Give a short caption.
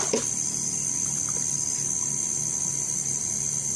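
Crickets and other night insects chirring steadily, with a thinner, higher trill from another insect coming and going.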